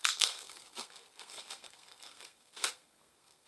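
Packaging crinkling and rustling as it is handled, in a series of short crackles, the sharpest about three seconds in.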